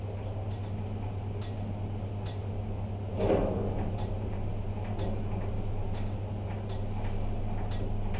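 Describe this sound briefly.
Steady low hum of a ship-to-shore container gantry crane's drives heard in the operator cab, with scattered clicks and rattles.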